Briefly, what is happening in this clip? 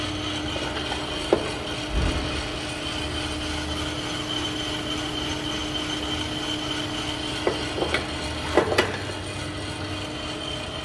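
Coffed SR5 5 kg drum coffee roaster running: a steady machine hum with one held tone.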